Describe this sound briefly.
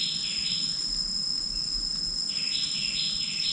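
Night insects calling: a steady high-pitched trill runs throughout.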